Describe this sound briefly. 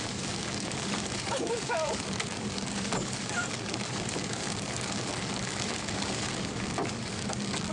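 Heavy rain pelting a moving vehicle's roof and windshield during a severe thunderstorm, over a steady low drone of engine and tyres on the wet road.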